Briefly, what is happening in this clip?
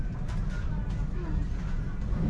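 Steady low rumble of a passenger train running, heard from inside the carriage.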